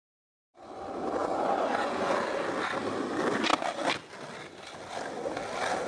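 Skateboard wheels rolling on asphalt, starting about half a second in, with two sharp clacks of the board close together near the middle before the rolling picks up again.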